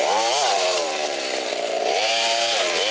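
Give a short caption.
Small two-stroke nitro engine of a radio-controlled monster truck, repeatedly revving up and easing off in a high buzzing note.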